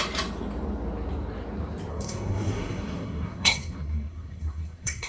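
Metal spoons clinking against ceramic soup bowls while eating. There are a couple of clinks near the start, a louder one past halfway and several quick ones near the end, over a steady low hum.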